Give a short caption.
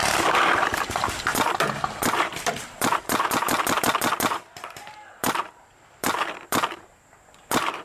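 Paintball marker firing.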